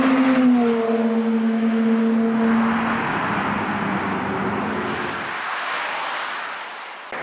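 Cars driving past on a busy road. A sports car's engine note drops in pitch about half a second in as it goes by, then fades over the next few seconds, over steady tyre and traffic noise.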